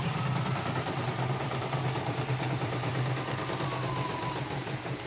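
Elnoss portable embroidery machine running and stitching, with a steady motor hum and fast, even needle ticking. Through the middle a faint whine slowly drops in pitch.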